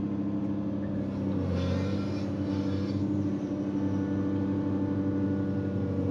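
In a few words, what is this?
excavator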